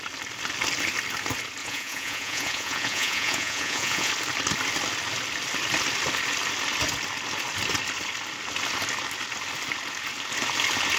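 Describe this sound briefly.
Chicken wings sizzling as they fry in oil in a nonstick frying pan.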